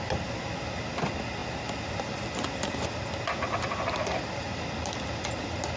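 Plastic spatula stirring vegetables in a nonstick frying pan: scattered sharp clicks and taps of the spatula on the pan, the loudest about three and a half seconds in, over a steady hiss.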